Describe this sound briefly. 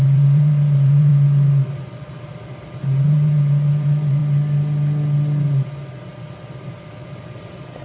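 Metal powder-bed 3D printer machinery running with a steady low hum while the printed part is raised out of the stainless-steel powder bed.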